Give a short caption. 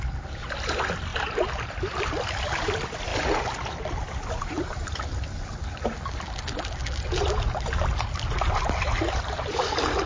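Water lapping and trickling in small irregular splashes, over a steady low rumble.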